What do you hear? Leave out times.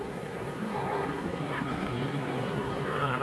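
A steady buzzing drone with short, high chirping glides scattered over it.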